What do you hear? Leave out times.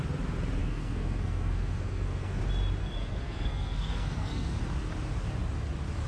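Steady street traffic noise from vehicles running along a busy city road.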